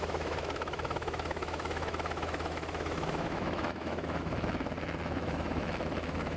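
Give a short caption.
Navy MH-60 Seahawk helicopter hovering close by, its main rotor beating rapidly and steadily over the engine noise.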